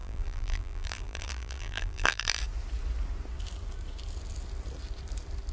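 Flaky puff-pastry crust and its foil cup crackling and crunching as the pastry is handled and pulled apart by hand, in a run of sharp crackles with the loudest about one and a half seconds in and more crackling later, over a steady low hum.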